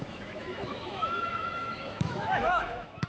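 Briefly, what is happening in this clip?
Shouting voices of footballers on an outdoor pitch, calling "go".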